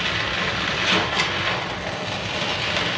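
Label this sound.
frying noodles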